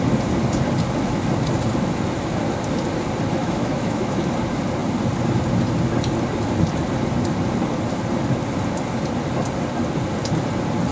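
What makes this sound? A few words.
thunderstorm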